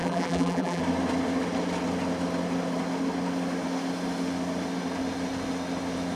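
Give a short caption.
Kubota combine harvester's diesel engine running steadily.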